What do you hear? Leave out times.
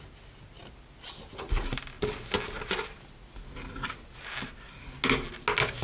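Cardstock album pages being handled and laid on a cutting mat: scattered paper rustles and light taps.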